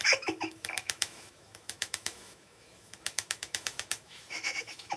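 Rapid runs of light, sharp clicks and taps, like typing: handling noise from a hand touching the hair and wired earbud near the microphone. The clicks come in two bursts with a short lull between them.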